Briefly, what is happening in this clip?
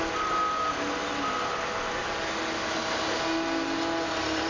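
Diesel engine of heavy machinery running steadily.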